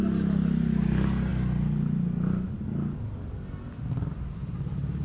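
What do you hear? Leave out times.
A motor vehicle's engine running close by.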